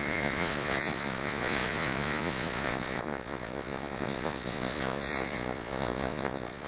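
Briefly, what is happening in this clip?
Freight train of boxcars and covered hoppers rolling past: a steady rumble of steel wheels on the rails, with short high-pitched wheel squeals now and then.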